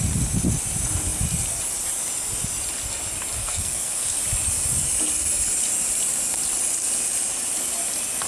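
Garden hose spray nozzle spraying water over potted geraniums and a metal trough: a steady hiss that stops abruptly near the end.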